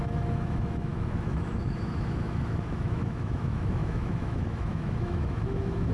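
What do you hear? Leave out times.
Honda Gold Wing motorcycle with sidecar cruising at steady road speed: a continuous engine drone mixed with wind and tyre noise.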